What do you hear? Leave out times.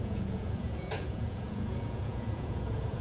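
MAN Lion's City A21 city bus running, heard inside the bus as a steady low rumble. Two short knocks cut through.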